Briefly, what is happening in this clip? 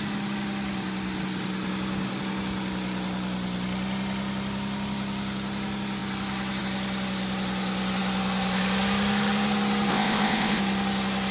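A 2002 Ford Taurus's 3.0-litre Duratec 24-valve DOHC V6 idling steadily.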